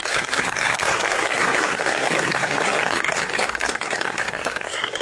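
Audience applauding, with a long high whistle near the end.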